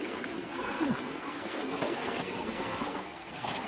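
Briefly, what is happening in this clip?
Shallow muddy water splashing and sloshing as people wade and work bamboo cone fish traps into it, with many voices chattering in the background.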